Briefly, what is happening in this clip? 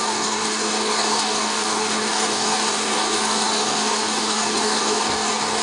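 Hot-air popcorn maker switched on with a click.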